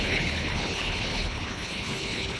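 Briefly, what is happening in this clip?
Street traffic.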